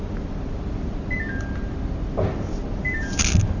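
Air conditioner beeping a short falling three-note chime twice, about a second in and again near three seconds in, as it is switched off by remote. A brief rustle near the end is the loudest sound.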